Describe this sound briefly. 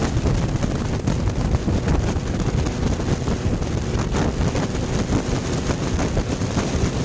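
Steady wind rush on the microphone of a camera riding on a moving motorcycle, over the drone of the motorcycle's engine at an even cruising speed.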